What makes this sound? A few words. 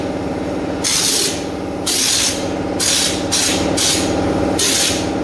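spray gun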